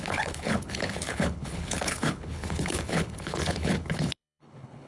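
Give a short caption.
Hands working slime.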